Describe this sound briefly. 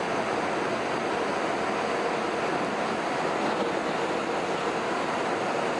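Westinghouse R68 subway car running, heard from inside the car: a steady, loud rumble of wheels on rail.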